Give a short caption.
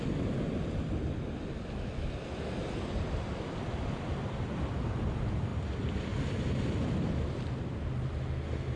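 Sea surf breaking and washing over the boulders of a rocky shore, with wind on the microphone.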